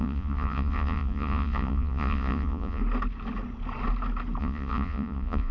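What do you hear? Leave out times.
Laser sailing dinghy's hull slapping and hissing through wind-driven chop, with spray splashing off the bow in irregular bursts. Strong wind rumbles steadily on the deck-mounted microphone.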